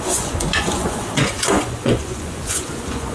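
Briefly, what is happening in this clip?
Thin sheet-metal toy car handled in gloved hands: scattered light clicks and taps of metal.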